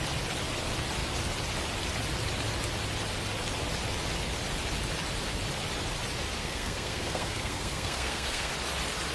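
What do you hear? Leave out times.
Steady rain falling on a surface.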